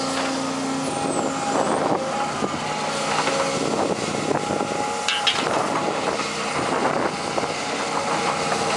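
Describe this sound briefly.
Daewoo hydraulic excavator running steadily under load as it swings and works its boom and bucket, with an even whine over the diesel engine.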